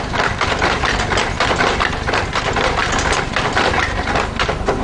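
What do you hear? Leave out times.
Weaving loom running, a rapid and continuous mechanical clatter from the shuttle being thrown and the reed beating up the weft as tweed is woven.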